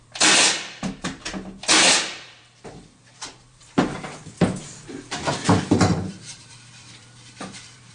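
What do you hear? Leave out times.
Cordless Milwaukee 16-gauge finish nailer driving nails into wooden window trim, a sharp snap with each shot, fired many times at uneven intervals, along with knocks of the trim boards being handled.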